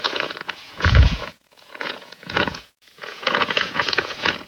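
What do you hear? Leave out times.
Thin plastic bag crinkling in irregular bursts as grated cassava is shaken and squeezed out of it into a bowl.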